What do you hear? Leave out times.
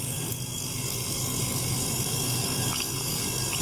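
Ultrasonic cleaning bath running with its water circulated through hoses by a small motor-driven pump: a steady mechanical hum and hiss with thin high whining tones.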